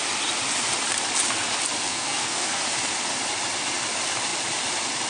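Steady rushing of a river and a nearby waterfall, with a few light clicks from the cast net and catch being handled about a half to one and a half seconds in and again near the end.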